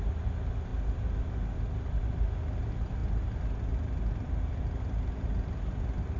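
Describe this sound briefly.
Tugboat's diesel engines running steadily while underway, a constant low drone with no change in pitch or level.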